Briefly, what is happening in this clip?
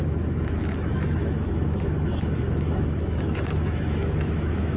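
Steady low rumble of background noise, unchanging throughout, with a few faint ticks above it.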